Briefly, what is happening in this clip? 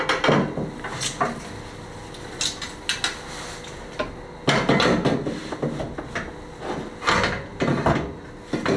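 Hand ratchet wrench clicking in several runs with pauses between them, as the mounting bolts of a newly fitted exhaust muffler are done up.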